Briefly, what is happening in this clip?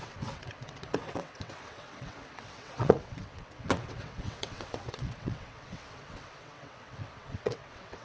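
Hands handling a taped cardboard shipping box: irregular taps, knocks and rustles of cardboard and plastic tape.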